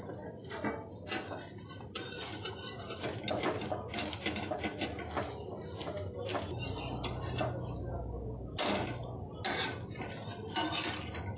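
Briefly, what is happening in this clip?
Flat spatula scraping and tapping on a tawa as an egg-coated paratha fries in a little oil.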